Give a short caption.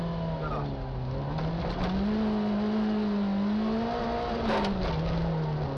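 Peugeot 106 rally car engine heard from inside the cabin, revving up and dropping back again and again as the car accelerates, changes gear and slows for turns. A few sharp knocks come through over it.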